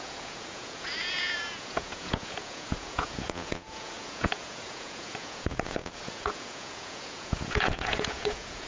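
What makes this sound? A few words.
cat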